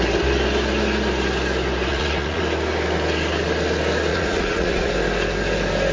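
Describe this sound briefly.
Vehicle running: a steady rush of engine and road noise over a deep low drone.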